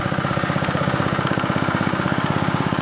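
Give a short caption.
Honda GX120 single-cylinder four-stroke engine running while it burns off petrol that flooded the combustion chamber through a leaking carburettor float needle.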